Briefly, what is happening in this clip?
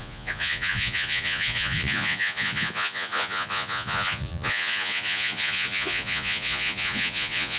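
Steel knife blade being hand-sharpened, with a hand-held sharpener scraped back and forth along the edge.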